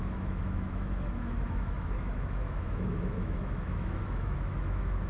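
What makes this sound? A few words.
motor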